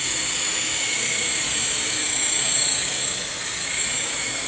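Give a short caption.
Esky Belt CPX electric RC helicopter flying: a steady high-pitched whine from its motor and spinning rotors, the pitch drifting a little up and down as it manoeuvres.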